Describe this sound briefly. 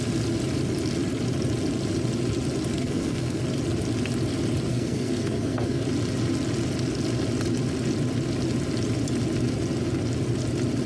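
Tomato and onion sauce sizzling in oil in a non-stick frying pan, stirred now and then with a wooden spatula, with a few light clicks of the spatula against the pan.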